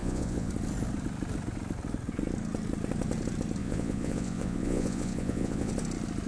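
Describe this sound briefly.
Trials motorcycle engine running close to the camera.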